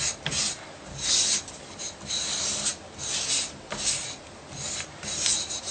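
Paper rubbed by hand, and near the end with a wooden stick, against an inked gelatin printing plate to burnish a monotype print. The sound is a string of short, soft swishing strokes, about one or two a second.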